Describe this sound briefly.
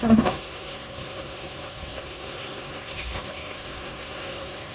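Onions and garlic sizzling in hot oil in an enameled cast-iron Dutch oven: a steady frying hiss that fades slowly. A silicone spatula stirs them.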